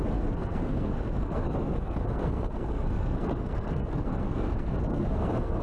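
Wind rushing and buffeting over a helmet camera's built-in microphone at highway speed on a 2005 Suzuki DR650, a loud, steady rumble with the bike's single-cylinder engine running under it.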